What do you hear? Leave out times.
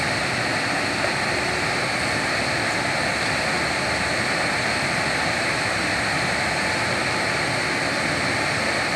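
Steady rushing roar of a large waterfall pouring over rock, with a thin steady high tone above it.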